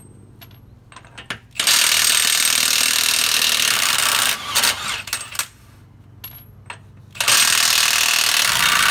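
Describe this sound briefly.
Cordless impact wrench hammering lug nuts loose on a bus steer wheel.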